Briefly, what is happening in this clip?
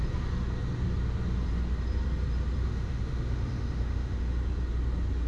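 Steady low engine rumble that does not change.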